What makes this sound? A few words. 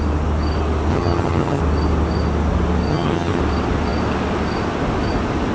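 cricket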